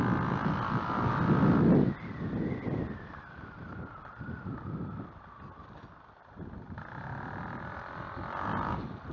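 Tuned Gilera DNA 180 scooter engine pulling hard, then its whine falling steadily as the throttle eases off, before it builds again around six and a half to eight and a half seconds in. Wind rushes over the microphone throughout.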